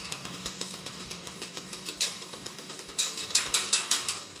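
Metal phone-plug connector parts clicking and rattling together in the hands, one click about two seconds in and a quick run of clinks near the end, over a steady low mechanical hum.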